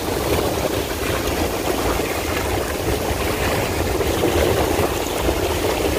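Steady rush of moving water at the shoreline, with a low, uneven wind rumble on the microphone.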